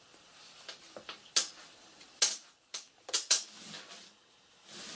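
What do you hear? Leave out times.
Hand-sewing through a stuffed fabric toy's head with a long needle: irregular sharp clicks and taps from the needle and handling.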